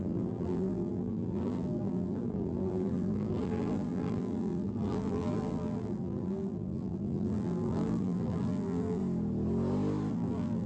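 Can-Am ATV engine revving hard and repeatedly, the pitch rising and falling with the throttle every second or so, as the quad ploughs through deep muddy water with splashing.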